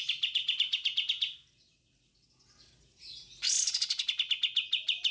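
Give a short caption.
Kapas tembak bulbul singing.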